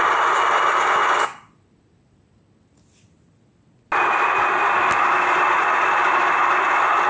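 Model SM42 diesel locomotive running with its sound playing: a steady, hissy diesel engine sound along with the running noise of the moving train. About a second and a half in the sound fades out to dead silence, then comes back suddenly a little over two seconds later.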